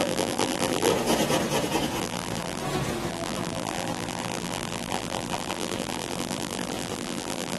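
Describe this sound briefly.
Pencil shading on paper: quick back-and-forth scratching strokes of graphite hatching in dark areas.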